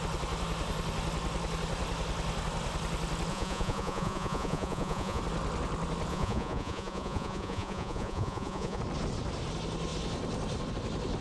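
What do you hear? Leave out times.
Bell UH-1 "Huey" helicopter running on the ground.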